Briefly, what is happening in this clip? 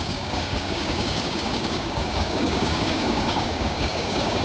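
A Bangladesh Railway intercity train's passenger coaches rolling steadily past at close range: a continuous rumble, with the wheels clicking over the rail joints.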